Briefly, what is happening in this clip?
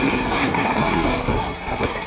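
Sikorsky UH-60 Black Hawk helicopter flying a display pass overhead, its main rotor chopping steadily over the whine of its twin turboshaft engines.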